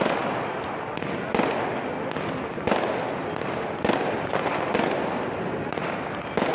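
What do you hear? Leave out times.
New Year fireworks going off without a break.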